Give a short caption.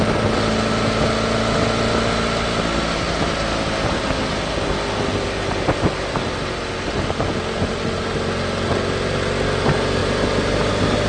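BMW F800GS parallel-twin engine running while the motorcycle is ridden, its pitch rising and falling with the throttle through the bends, under a steady rush of wind noise.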